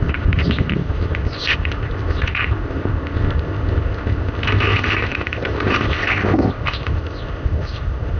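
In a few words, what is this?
bicycle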